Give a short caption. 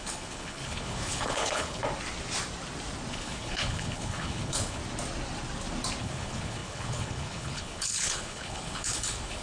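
Metal hand tools clicking and clinking against bicycle crank and bottom-bracket parts as the crankset is fitted and tightened with a ratchet wrench. The clicks come singly.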